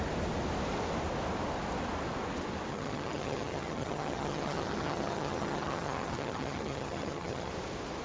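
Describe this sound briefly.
Ocean surf breaking and washing up a sandy beach: a steady rushing that swells and eases slowly.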